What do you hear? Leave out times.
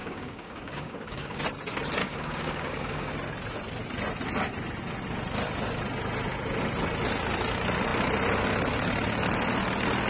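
Mahindra 275 tractor's three-cylinder diesel engine running steadily under way, heard from the driver's seat.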